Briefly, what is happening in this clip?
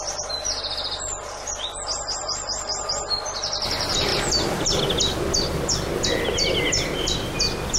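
Birds singing over a steady outdoor background noise.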